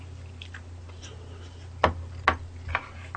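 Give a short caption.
Eating at a table: quiet chewing.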